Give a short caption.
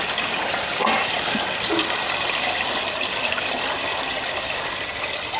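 Liquid pouring from a bucket into a backpack sprayer's plastic tank, a steady trickle that slowly fades.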